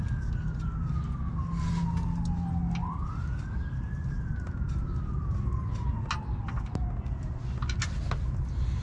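An emergency vehicle siren wailing in a slow fall, rising again about two and a half seconds in and falling once more, over a steady low rumble. A few small metal clicks come from the drain plug being worked loose, and near the end a hiss starts as engine oil begins to pour into the drain pan.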